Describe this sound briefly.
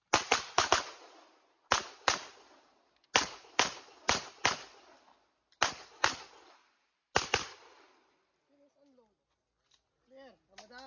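A shot timer's start beep.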